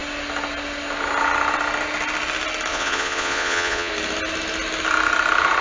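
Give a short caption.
Electric hand mixer running steadily, its beaters whirring through cake batter in a bowl.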